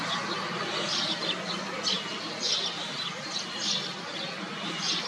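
Small birds chirping: repeated short, high chirps over a steady low background hum.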